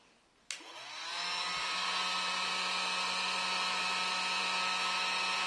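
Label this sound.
heat gun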